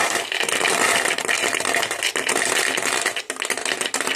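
Dried fava beans clattering and rustling as a hand scoops them from a plastic bowl and pushes them into an empty plastic soda bottle: a dense, continuous run of small clicks.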